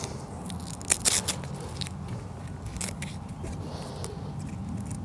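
Scattered small clicks and crackles as a cable-tidy strap is fitted by hand around a metal detector's shaft and cable.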